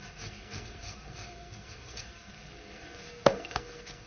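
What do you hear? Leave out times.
Coloured pencil scratching on drawing paper in rapid, quiet back-and-forth shading strokes.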